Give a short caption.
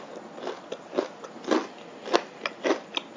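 Close-miked crunchy chewing.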